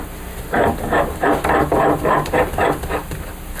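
White PVC fittings being worked by gloved hands onto a galvanized steel pipe nipple: a run of light, irregular scrapes and rubs, about three or four a second, as plastic turns and slides on the pipe.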